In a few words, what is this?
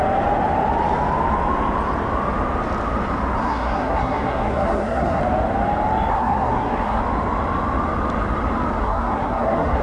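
siren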